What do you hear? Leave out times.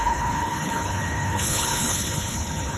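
Steady machine rumble with a thin, steady whine over it.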